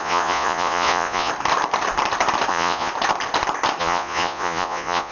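A small group applauding: many hands clapping steadily.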